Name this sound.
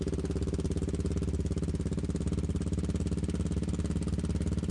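motorcycle engine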